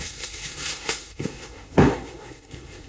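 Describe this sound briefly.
Handling noises of a product box and its packaging: light rustling and taps.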